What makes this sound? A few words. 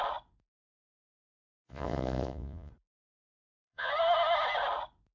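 horse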